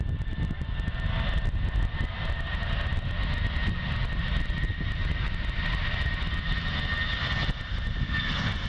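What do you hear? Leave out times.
Airbus A320-family airliner's twin jet engines at takeoff power on the departure roll.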